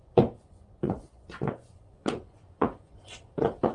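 Footsteps of platform cork-wedge mules with rubber soles on a wooden floor. There are about seven short knocks, roughly two a second, with the last two coming close together near the end.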